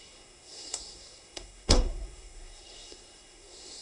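A couple of light computer-keyboard key clicks, then one loud, short thump about two seconds in that dies away quickly.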